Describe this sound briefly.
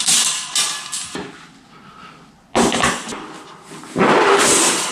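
Wire dog crate panels being handled.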